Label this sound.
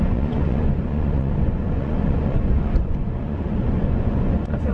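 car interior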